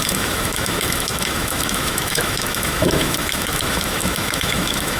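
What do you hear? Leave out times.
Underwater reef crackle: a steady scatter of sharp clicks and pops, typical of snapping shrimp.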